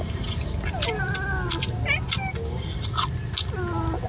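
A cat meowing a few times in short, wavering calls, the longest about a second in, over sharp little clicks and smacks of eating.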